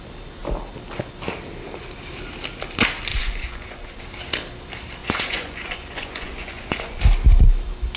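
A small wrapped present being opened by hand: quiet, scattered rustles and crinkles of wrapping paper, with a few low thumps near the end.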